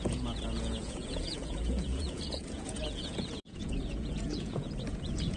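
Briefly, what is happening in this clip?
A crowd of baby chickens peeping all at once: a dense, overlapping chorus of short high cheeps.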